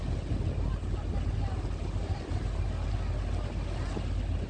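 Steady low rumble of a passenger boat's engine, with propeller wash churning the water alongside.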